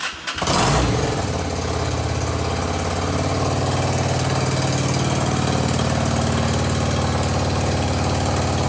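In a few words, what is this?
motorcycle engine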